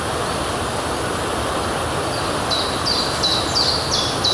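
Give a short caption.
Steady wind noise.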